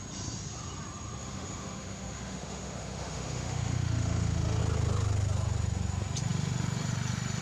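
Low engine rumble of a motor vehicle running nearby, growing louder about halfway through and easing off again near the end.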